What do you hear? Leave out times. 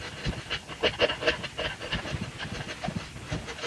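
Hand-pushed carving chisel paring wood: a quick run of short scraping cuts.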